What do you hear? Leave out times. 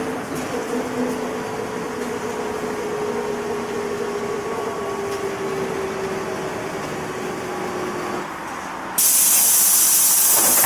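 City bus (LiAZ-5256) heard from inside: the engine note falls slowly as the bus slows.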